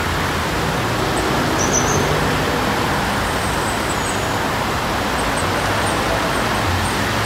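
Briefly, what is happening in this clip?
Steady outdoor background of distant road traffic, with small birds giving short, high chirps now and then.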